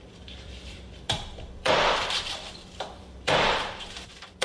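A heavy cleaver chopping through a bundle of lemongrass stalks on a wooden cutting board: a light knock, then two hard chops about a second and a half apart, each trailing off over about a second, and a short knock near the end.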